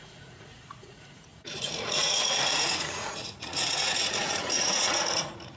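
Two bursts of rough scraping noise, each about two seconds long, with a brief pause between them.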